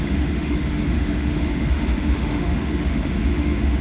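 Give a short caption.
Steady low rumble inside the cabin of a Boeing 737-800 on the ground after landing, even throughout with no distinct events.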